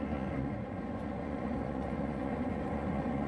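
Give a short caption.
Steady hum of a standing passenger train with its diesel locomotive idling.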